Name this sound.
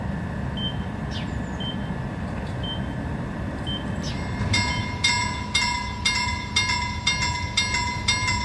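level crossing bell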